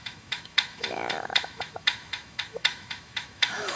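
A quick run of light clicks, about four or five a second and somewhat uneven, with a faint voice briefly about a second in.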